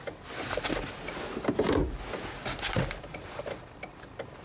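Two soft knocks about a second apart, with faint rustling and handling noise inside a parked car.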